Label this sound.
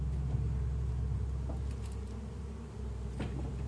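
engine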